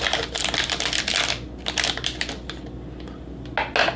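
Foil wrapper of a chocolate bar crinkling as it is peeled open, then two sharp clicks near the end as chocolate pieces are set down on a plastic tray.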